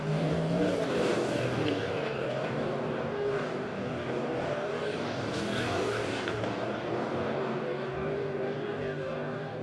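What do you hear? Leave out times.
Engines of stock cars racing around a dirt oval track, a steady drone. Several times the note swells and fades as cars pass by.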